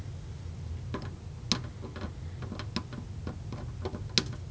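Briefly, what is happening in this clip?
Flush cutters snipping the leads of freshly soldered 2N3904 transistors on a circuit board: about ten sharp clicks at irregular intervals.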